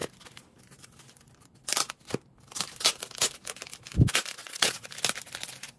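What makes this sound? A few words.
plastic sleeve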